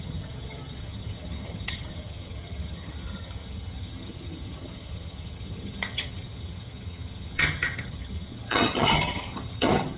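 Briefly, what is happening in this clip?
Onions frying in oil in a wok with a steady sizzle.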